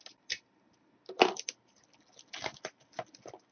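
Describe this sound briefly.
A sealed box of Select AFL Footy Stars trading card packs being opened by hand: irregular bursts of tearing and crinkling wrapper and cardboard, mixed with sharp knocks and taps.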